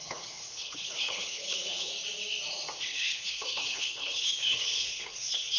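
Dense, continuous high-pitched twittering of a colony of edible-nest swiftlets, with scattered sharp clicks through it.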